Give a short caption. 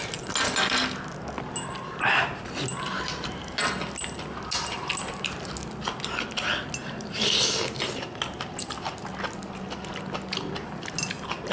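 Close-up eating sounds of a man eating mutton curry and rice by hand: chewing and mouth noises, with a few louder ones scattered through.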